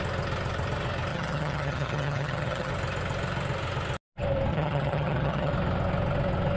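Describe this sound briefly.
John Deere 5065E tractor's three-cylinder diesel engine running steadily, heard up close from the operator's seat.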